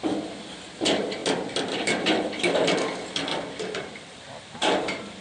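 Aluminium tent-frame poles knocking and clanking as they are handled and fitted together, a rapid run of metallic clicks and knocks, then two more sharp knocks near the end.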